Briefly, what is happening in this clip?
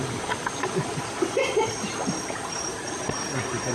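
Insects trilling steadily in the surrounding forest, with water splashing and a few scattered knocks as people wade through the creek.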